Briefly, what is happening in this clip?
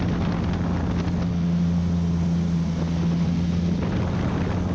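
Airboat's engine and air propeller running steadily, a loud, even low hum, with wind buffeting the microphone.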